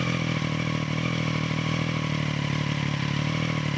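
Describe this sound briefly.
2020 Triumph Street Triple RS's 765 cc three-cylinder engine running through an SC Project SC1-R exhaust with its baffle removed. It idles steadily.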